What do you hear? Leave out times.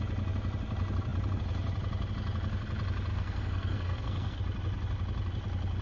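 Ducati Scrambler Desert Sled's 803 cc air-cooled L-twin running at low town speed, heard from the rider's seat.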